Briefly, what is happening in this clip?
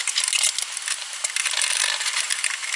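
Handling noise from reassembling an opened stereo amplifier: scattered clicks, taps and rattles of cables, parts and a screwdriver against the metal chassis.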